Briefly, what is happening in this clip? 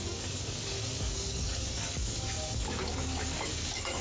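Food sizzling and frying in a hot pan, a steady hiss with scattered clicks and scrapes of a utensil.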